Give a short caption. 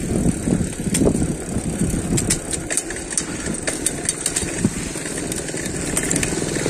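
Mountain bike rolling down a dirt trail: tyres on loose ground with a constant clatter of rattles and clicks from the bike, swelling louder a few times.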